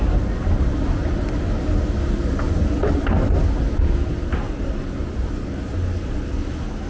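Steady low rumble of the airport SkyTrain people mover running, heard from inside the car, with a few clunks and rattles about two and a half to three and a half seconds in.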